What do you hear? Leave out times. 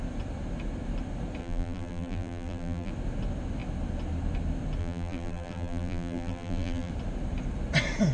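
Steady road noise of a car driving, with a faint, evenly spaced ticking underneath.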